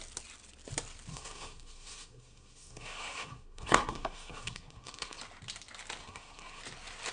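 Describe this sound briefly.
2020 Panini Mosaic football hobby box and its foil-wrapped card packs being handled and torn open: crinkling and tearing wrappers with scattered sharp snaps.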